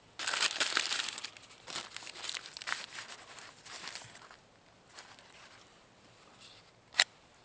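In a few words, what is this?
food wrapping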